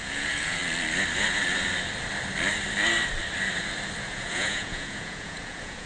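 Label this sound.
motorcycle engine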